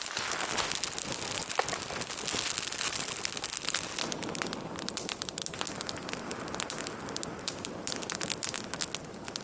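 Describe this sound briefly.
Wood campfire crackling, a steady run of small pops.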